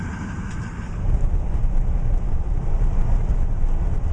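A vehicle driving on a dirt track, heard from inside the cabin: a steady low rumble of engine and tyres on the rough surface, which comes in loud about a second in.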